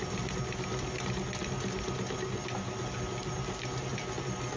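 KitchenAid stand mixer running steadily, its motor humming as the beater creams margarine in the metal bowl, with scattered light clicks.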